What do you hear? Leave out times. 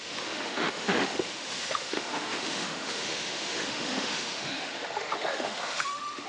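Water splashing and swishing as Alpacka Caribou packrafts are pushed off through riverbank reeds and paddled in shallow river water. The noise comes and goes in irregular swells, with some wind on the microphone.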